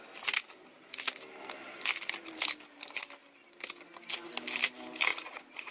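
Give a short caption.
Plywood mold panels being pried and torn away from the inside of a freshly laid fiberglass boat hull, an irregular run of sharp cracks, snaps and tearing.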